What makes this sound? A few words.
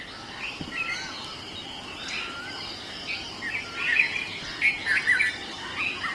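bird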